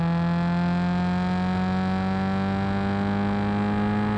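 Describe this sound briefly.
1992 Honda Civic EG5's 1.6-litre SOHC VTEC D16Z6 engine heard at the tailpipe through the stock exhaust with a Magnaflow muffler, pulling through the gears.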